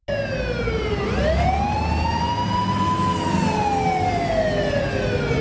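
Emergency siren wailing, its pitch sweeping slowly up and down (one long rise and fall over about five seconds) over a low rumble; it starts suddenly after a brief silence.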